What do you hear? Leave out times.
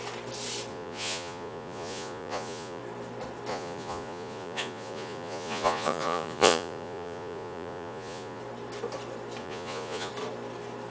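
Lumps of cooked rice dropping onto the bottom of a clear plastic tub: scattered light ticks at irregular intervals.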